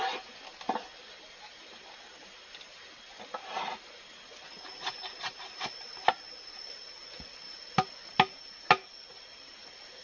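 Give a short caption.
A bamboo tube being worked by hand with a tool: irregular sharp knocks with a few short scraping rustles.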